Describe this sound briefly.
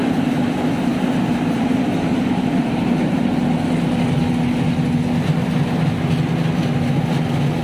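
Tractor-powered rice mill running steadily while milling paddy: the Farmtrac tractor's engine drives the huller and polisher through belts and pulleys, making a continuous, even machine hum.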